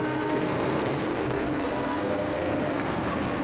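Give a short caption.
Propeller aircraft engines droning continuously, their pitch shifting now and then.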